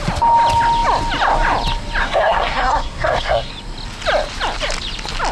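Nile crocodile hatchlings calling: many short, high yelping chirps, several overlapping, a few each second.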